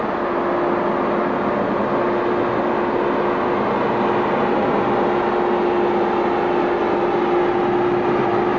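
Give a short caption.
Diesel engine of an articulated low-loader lorry running steadily as it moves slowly along with a railcar body on its trailer.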